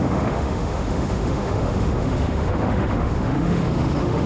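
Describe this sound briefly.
Wind buffeting the microphone on a moving motorcycle over the drone of the engine and tyres.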